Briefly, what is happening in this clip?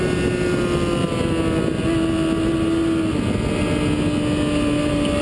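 Motorcycle engine at speed on a track lap, under heavy wind rush on the onboard camera's microphone.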